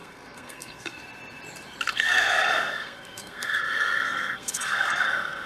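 A person breathing audibly, three breaths of about a second each in the second half, with a few faint clicks of tweezers on a small brass part before them.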